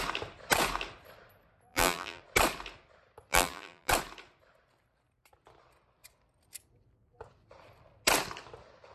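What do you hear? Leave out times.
Glock 43 9mm pistol shots in quick pairs, six in all.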